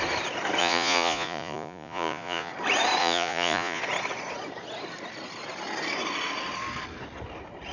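Radio-controlled trucks racing on dirt, their small electric motors and gears whining up and down in pitch as the trucks speed up and slow down, over a rough rustle of tyres on dirt.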